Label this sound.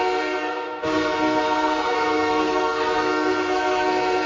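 goal horn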